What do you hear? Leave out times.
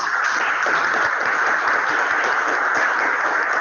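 Audience applauding, many hands clapping at once.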